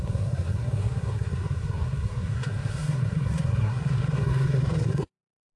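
Steady low rumble of a motor vehicle's engine running, with faint pitched engine tones rising through the middle and a couple of small clicks, cut off abruptly near the end.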